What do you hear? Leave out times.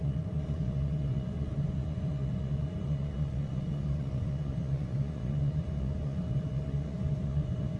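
Cabin noise of an Embraer 175 climbing after takeoff: the steady low rumble of its two GE CF34 turbofan engines and the airflow past the fuselage, with a thin steady whine over it.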